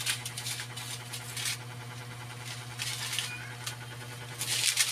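Chicken pieces simmering in broth in a metal pan, with bursts of crackling from the cooking liquid over a steady low hum. The crackling swells twice and is loudest near the end.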